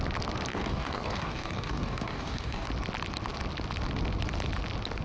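Wind rushing over the microphone of a camera carried on a moving bike, with many short, sharp ticks scattered through it.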